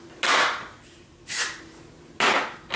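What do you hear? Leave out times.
Hair being teased (backcombed) with a comb.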